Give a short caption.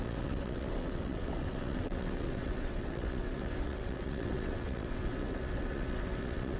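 Motorcycle engine running at a steady cruise at highway speed, with wind rushing over the microphone.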